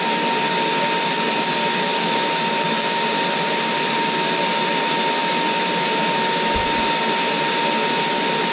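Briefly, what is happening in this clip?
TIG welding on stainless steel exhaust tubing.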